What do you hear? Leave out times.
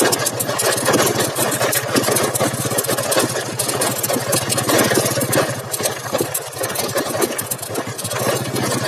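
Motorcycle engine running at a steady pace while riding over a rough dirt track, with wind and road noise on the microphone.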